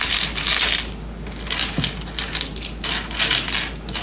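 Loose plastic LEGO pieces clicking and clattering against each other and the tray as a hand sifts through the pile, an irregular scatter of small sharp clicks.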